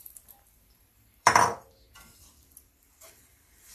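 Glass bowl set down with a single sharp clunk about one and a half seconds in.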